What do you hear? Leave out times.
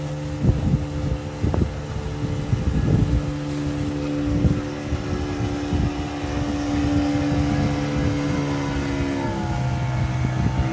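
Outboard motor of a small open fishing boat running steadily as it passes.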